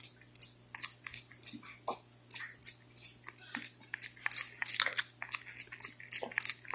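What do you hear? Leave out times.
Macaque's mouth noises close to the microphone.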